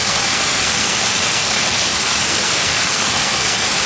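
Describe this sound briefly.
Small decorative waterfall: several thin streams of water falling from a stone ledge and splashing into a pond, a steady, even rush of falling water.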